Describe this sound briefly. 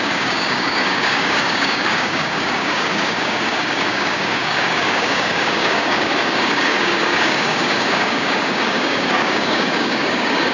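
Freight train cars rolling steadily past on the near track: the continuous noise of steel wheels running on the rails, with no locomotive in earshot.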